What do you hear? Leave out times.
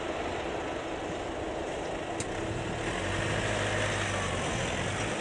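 Wind buffeting the microphone over the fading rumble of a departing freight train.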